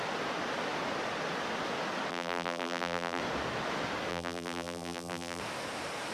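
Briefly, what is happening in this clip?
Steady rush of a mountain river running over rocks and through a riffle.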